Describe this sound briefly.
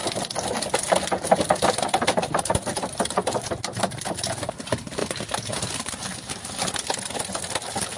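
Live pangasius catfish thrashing in a plastic barrel, a dense, irregular clatter of knocks and wet slaps as the fish beat against each other and the barrel sides.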